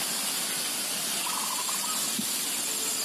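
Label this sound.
animal call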